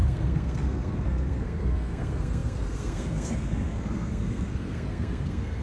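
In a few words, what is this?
ambience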